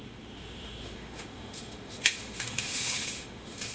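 Spoons and spice containers being handled on a steel plate: a sharp click about two seconds in, then a short scraping rustle and a few small clicks near the end.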